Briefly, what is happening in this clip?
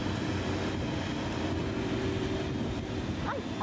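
Kubota DC-70 Plus combine harvester running steadily while cutting and threshing rice.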